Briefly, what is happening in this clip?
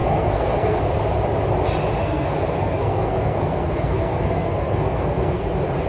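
Broad Street Line Kawasaki subway train running at speed through the tunnel with a steady heavy rumble of wheels on rail.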